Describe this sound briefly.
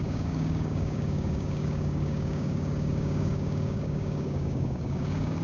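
1969 Sidewinder jet boat's V8 engine running hard at speed over a rush of wind and water spray.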